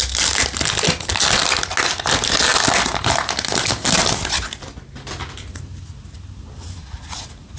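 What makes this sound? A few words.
booster pack wrapper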